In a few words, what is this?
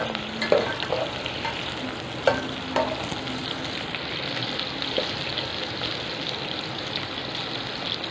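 frying okra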